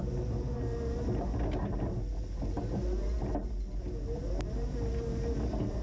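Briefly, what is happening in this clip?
Linde H20 EVO forklift running steadily, its engine and drive giving a constant drone with a steady whining tone over it.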